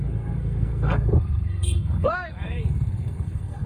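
Motorbike engine running at a steady pace while riding, with a continuous low rumble and wind noise on the microphone. A voice speaks briefly twice over it.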